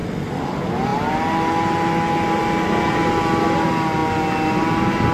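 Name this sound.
race engine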